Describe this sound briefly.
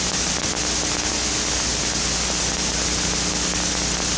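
Steady tape hiss with a low mains hum and scattered faint clicks: the empty audio track of a VHS tape transfer.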